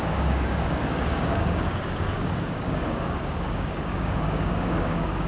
Soundscapes > Urban
Trafico en el parque San Salvador
Ambient sound. Traffic sound at a park in central San Salvador. We can hear voices on the background.
ambient, america, central, el, engines, field, park, recording, salvador, san, traffic